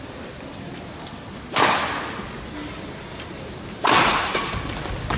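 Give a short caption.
Badminton rackets striking a shuttlecock in a rally.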